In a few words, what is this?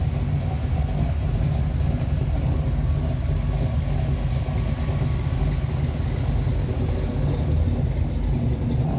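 car engine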